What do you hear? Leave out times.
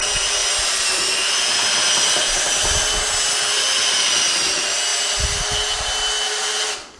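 Half-inch cordless drill turning a full-size mixing paddle through thick drywall mud on low speed, the motor whining steadily under heavy load and struggling.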